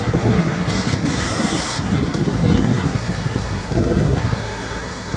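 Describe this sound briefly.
Wind buffeting the microphone in a dust storm, over the running diesel engine of a Hitachi excavator as it digs and loads soil into a tractor trolley.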